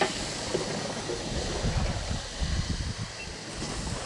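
Raw steaks sizzling on the hot grate of a portable charcoal grill as they are laid on with tongs, with a light click or two from the tongs. Wind buffets the microphone throughout.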